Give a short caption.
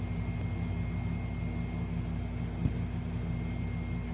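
Steady low machine hum with a thin high-pitched whine over it, unchanging throughout.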